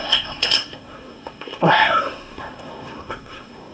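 Metal chopsticks clicking lightly against stainless-steel bowls, several small clinks in the first second. About two seconds in there is one short vocal sound whose pitch falls.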